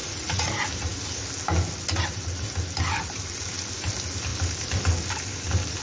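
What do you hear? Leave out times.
Minced chicken and mixed vegetables sizzling in a frying pan while a slotted metal spatula stirs them.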